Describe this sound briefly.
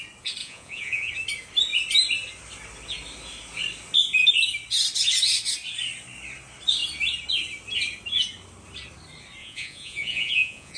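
Two red-whiskered bulbuls of the Indonesian strain singing against each other in a competition duel, trading quick chirping, warbling phrases without pause.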